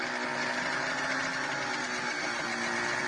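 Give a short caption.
Small two-cylinder outboard motor running steadily on a test run after servicing, sounding smooth and healthy.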